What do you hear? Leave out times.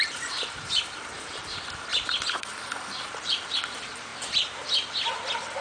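Small birds chirping in many short, high calls, with a few sharp clicks and smacks from puppies eating out of a shallow plastic bowl.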